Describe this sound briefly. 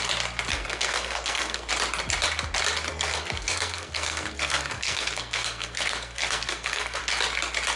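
Ice cubes rattling in a metal cocktail shaker shaken hard, a fast, continuous clatter: the wet shake of an egg-white gin sour after the ice goes in.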